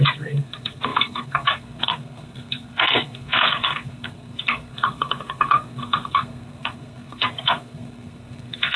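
Computer keyboard keys typed in short, irregular bursts of faint clicks, with the busiest cluster about two and a half to three and a half seconds in.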